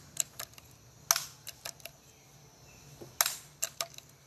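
Pump-action BB gun being pumped: a run of sharp mechanical clicks and clacks, with four louder clacks a second or two apart and smaller clicks between them.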